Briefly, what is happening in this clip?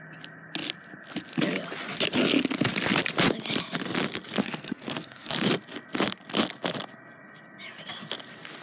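Irregular scrapes, rustles and knocks, like a phone being handled with things rubbing against its microphone.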